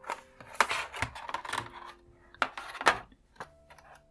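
Plastic and cardboard packaging being handled: a clear plastic tray slid out of a cardboard box and set down, with rustling and a few sharp clicks and taps, the loudest about a second in and about three seconds in.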